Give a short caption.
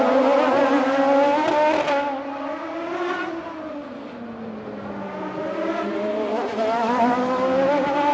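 Grand Prix single-seater race car engine running at high revs, its pitch climbing and dropping as it accelerates and changes gear.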